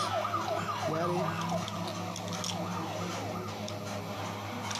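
Siren sounding in quick repeated falling sweeps, about three a second, fading out about four seconds in. A few light clicks, as of plastic building blocks being handled, come near the middle and near the end.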